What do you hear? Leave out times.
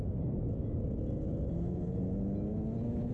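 Dirt bike engine riding hard, revving up and shifting: the pitch climbs several times and falls back at each gear change.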